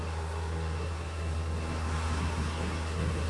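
Hitachi mini excavator's diesel engine running steadily with a deep hum. It grows a little louder about halfway through as the boom swings a concrete slab hung from its bucket.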